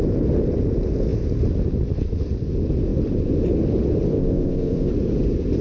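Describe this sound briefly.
Wind buffeting the action camera's microphone, a loud steady low rumble, with waves washing over the breakwater rocks underneath.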